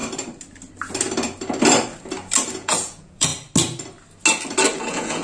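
Hawkins aluminium pressure cooker being opened: a series of sharp metal clanks and knocks as the inner-fitting lid is worked loose and knocked against the pot's rim.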